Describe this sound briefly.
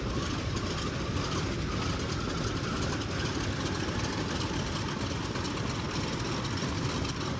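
Douglas DC-6A's Pratt & Whitney R-2800 Double Wasp 18-cylinder radial piston engines running at low power on the ramp, a steady loud engine noise.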